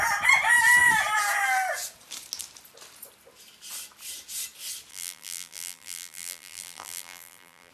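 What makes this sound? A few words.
rooster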